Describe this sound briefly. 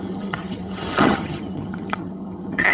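A few short, sharp knocks and clicks.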